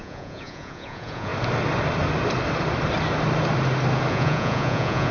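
Steady rush of river water pouring over a small weir, coming in suddenly about one and a half seconds in, with a low steady hum underneath.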